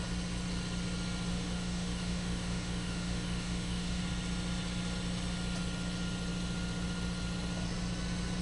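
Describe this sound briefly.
A fishing boat's engine running steadily: a loud, even low drone with a fast regular pulse.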